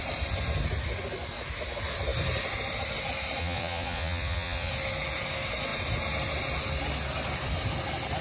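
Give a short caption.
A motor running with a steady low hum.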